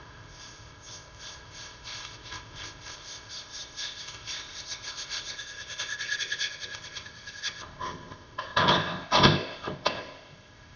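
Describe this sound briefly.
A bristle brush is stroked and dabbed against a cast iron charcoal iron, applying black paint in short, even strokes that quicken into rapid strokes.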